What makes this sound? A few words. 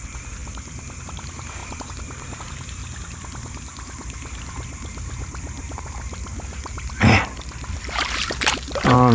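fishing lure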